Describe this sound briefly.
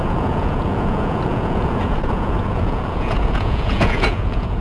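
Loud, steady road and engine noise of a moving car.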